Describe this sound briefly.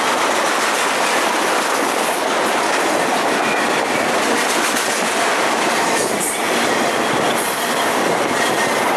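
Intermodal freight train of trailer-laden flatcars rolling past close by: a loud, steady rumble and clatter of steel wheels on rail, with now and then a brief high squeal from the wheels.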